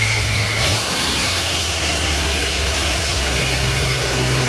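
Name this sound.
motorcycle engine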